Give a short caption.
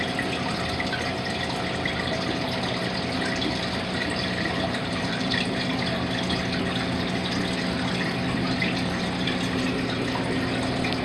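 A 55-gallon aquarium's pump and water circulation running steadily: a low motor hum under continuous trickling, bubbling water.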